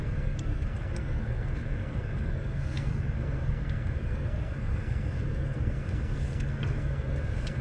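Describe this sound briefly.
Scattered light clicks and clinks of a hand wrench with an extension working on metal screws at a power wheelchair's motor-gearbox mount, over a steady low hum.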